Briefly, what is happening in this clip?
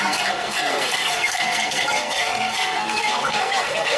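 Bells clanking and jingling in a dense, uneven stream of strikes, with scattered crowd voices.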